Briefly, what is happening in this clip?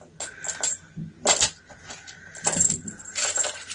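A cat pawing and tugging at a fishing-rod toy caught among shoes and plastic clogs: a string of light clicks, taps and rustles.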